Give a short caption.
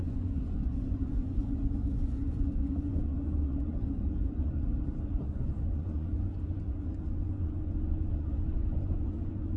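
Steady low road and engine rumble of a pickup-filled freeway heard from a moving vehicle.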